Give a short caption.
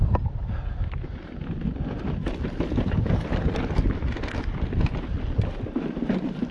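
Mountain bike rolling down a rocky trail, clattering with many sharp knocks as the tyres run over stones.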